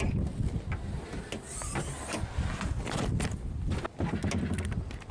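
Handling and movement noise: a run of irregular knocks and clicks, with rustling and a low rumble underneath.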